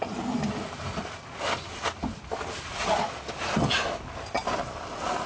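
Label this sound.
aerosol can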